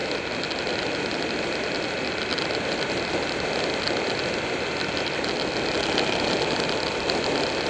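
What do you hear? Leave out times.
Buell 1125R motorcycle's V-twin engine running at a steady cruise, heard from on board and mixed with a steady rush of wind noise on the microphone.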